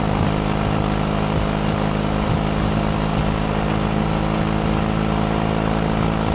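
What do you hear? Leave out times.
Motorcycle boxer-twin engine running steadily at cruising speed on the open road, with wind rush over the microphone.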